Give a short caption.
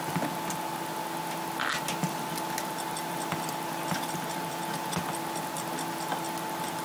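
Small metal screws and laptop parts being handled during reassembly.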